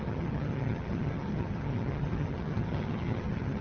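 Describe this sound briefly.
Wooden stir stick scraping and swirling around the inside of a small plastic cup, stirred fast to mix mica pigment powder into epoxy resin. The scraping goes on steadily over a low hum.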